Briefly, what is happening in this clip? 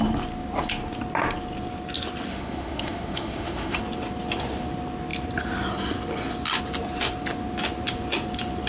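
Close-up eating sounds: chewing mouthfuls of curry rice, with a wooden spoon and wooden chopsticks clicking and scraping against a glass bowl and a glass jar many times. A steady faint hum runs underneath.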